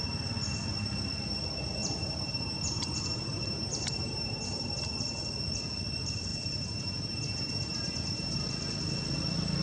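Insects droning in a steady high-pitched whine, with many short chirps above it, over a low background rumble.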